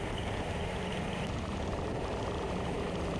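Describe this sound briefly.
Loud, steady wind rush over the microphone of a bike-mounted action camera, with tyre and road rumble, as a road bike rolls at speed along an asphalt road.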